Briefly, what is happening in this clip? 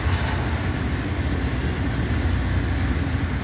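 Double-stack intermodal freight train rolling past at close range: a loud, steady rumble of wheels on rail and well cars passing.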